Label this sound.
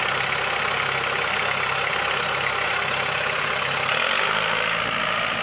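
bulldozer engine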